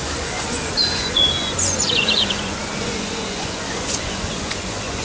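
Outdoor ambience with birds calling: a couple of short high whistled notes about a second in, then a quick run of chirps dropping in pitch around two seconds in, over steady background noise.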